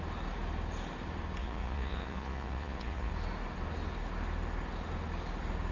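Diesel locomotive approaching slowly, its engine giving a steady low rumble that throbs about twice a second, with a few faint clicks.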